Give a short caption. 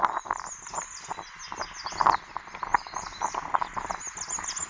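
Birds chirping in a quick, continuous chatter, over short clicks and knocks of a wooden spoon scraping thick sauce out of a plastic cup.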